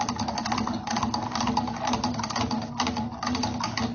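Whisk beating rapidly against the sides and bottom of a stainless-steel saucepan, a fast, steady run of clicks, stirring strawberry jelly powder into just-boiled water to dissolve it.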